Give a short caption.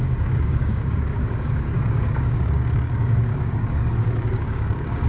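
Fire truck engine running as the truck drives along, heard from inside the cab with road and wind noise.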